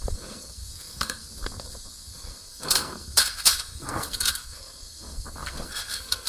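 Several sharp knocks and clatters from gear being handled close to the microphone, loudest in a cluster about halfway through, over a steady hiss and a low rumble.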